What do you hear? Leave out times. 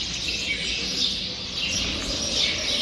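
Many small birds chirping continuously in a dense chatter.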